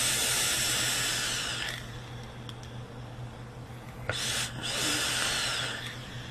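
Two long draws on an Aromamizer Supreme rebuildable vape tank, each a steady airy hiss of about two seconds as air is pulled through the atomizer while the coil fires. The first starts at once, the second about four seconds in.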